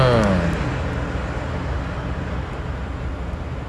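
Road traffic noise, fading over the first couple of seconds and then holding steady and low.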